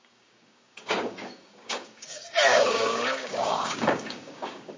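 A man retching and vomiting into a toilet: a couple of short heaves, then one long strained retch, and two more sharp heaves near the end.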